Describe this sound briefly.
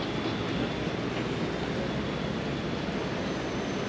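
Steady open-air city ambience: an even wash of distant traffic and street noise.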